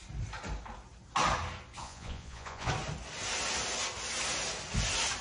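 Drywall pole sander's round pad with 180–220 grit sandpaper rubbing over freshly taped joints, a steady scratchy hiss that starts suddenly about a second in. This is light sanding to knock off clumps between taping and the first coat of mud.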